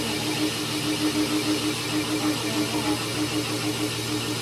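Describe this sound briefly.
Lathe and belt-driven tool-post grinder running, the grinding wheel held against the face of a spinning truck clutch part and throwing sparks: a steady grinding hiss over a rapidly pulsing motor hum.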